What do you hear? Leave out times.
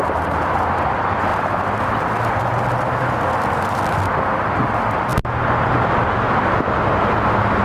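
Steady roar of freeway traffic.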